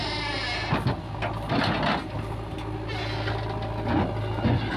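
Diesel engines of a JCB 3DX backhoe loader and a Trakstar tractor running steadily, with several sharp knocks and clanks about a second in, near two seconds and around four seconds.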